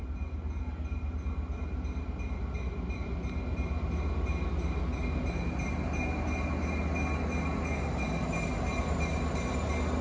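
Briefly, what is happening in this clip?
Tri-Rail diesel locomotive and bilevel coaches moving along the station platform: steady low engine rumble and rolling-stock noise.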